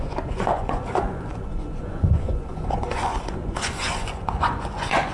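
Cardboard product packaging being handled as a box sleeve is slid off: scattered light taps and clicks with a brief rustle, and one sharper click about five seconds in.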